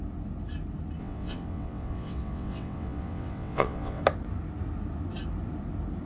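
Light clicks and taps of small items being handled on a wooden cutting board, the two sharpest about three and a half seconds in and half a second apart, over a steady low hum.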